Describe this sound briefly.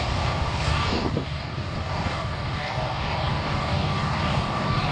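Metra commuter train passing close: the cars roll by with a dense rattle and clatter of wheels over the rails.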